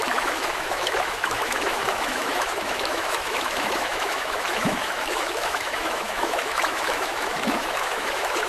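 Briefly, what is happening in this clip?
Snowmelt mountain stream flowing: an even, continuous rush of water with small, scattered splashes.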